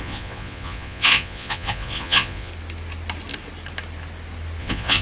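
A handful of sharp, light clicks and taps from small plastic and metal parts and a hand driver being worked into a radio-controlled truck's chassis as spacers and hex screws are fitted. The loudest is a double click about a second in. A steady low hum runs beneath.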